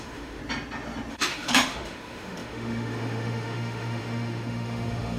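A kitchen appliance switching on and running with a steady, loud mechanical hum that starts about two and a half seconds in, after two sharp knocks a little before it.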